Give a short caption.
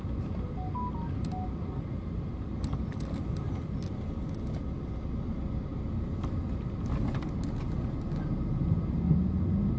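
Engine and road rumble of a moving vehicle, heard from on board: a steady low drone whose pitch wavers.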